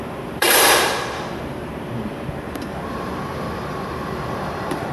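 A single shot from a 10 m match air rifle firing a .177 pellet: one sharp crack about half a second in, ringing briefly in the range, over a faint steady background hum.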